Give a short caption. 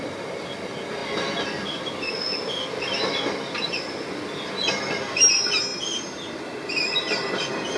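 Container freight train wagons rolling steadily past with a continuous rumble and the clatter of wheels over the rail joints. Short, high-pitched wheel squeals join in during the later part.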